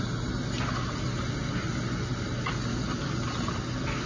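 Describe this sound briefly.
Water from a kitchen faucet running into a bowl, filling it.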